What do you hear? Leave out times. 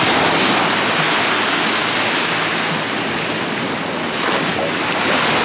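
Small sea waves breaking and washing up over sand in a steady rushing wash that swells and eases.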